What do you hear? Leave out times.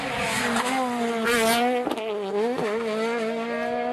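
Rally car's engine at full throttle, pitch climbing steadily with three short dips and recoveries as it approaches.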